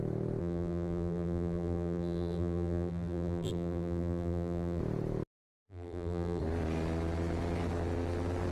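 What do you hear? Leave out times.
Yamaha R15M motorcycle's single-cylinder engine running at a steady cruise, heard from the rider's seat, its pitch drifting up and down a little with the throttle.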